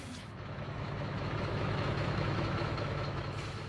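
Heavy truck engine running steadily, a low hum that grows a little louder about a second in.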